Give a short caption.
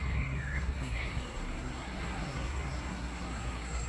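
Steady hiss and low hum of a pot of soup boiling on a gas stove.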